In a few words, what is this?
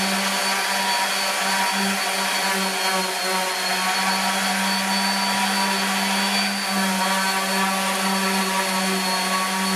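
orbital sander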